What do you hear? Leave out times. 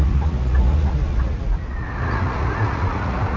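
Low rumble of a bus on the move, heard from inside the cabin.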